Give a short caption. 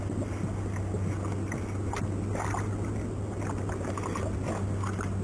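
Baitcasting reel being cranked to wind in line, with scattered small clicks and ticks and a few sharper clicks, over a steady low hum.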